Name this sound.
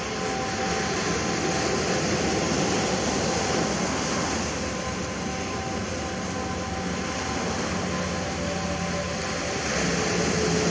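ocean waves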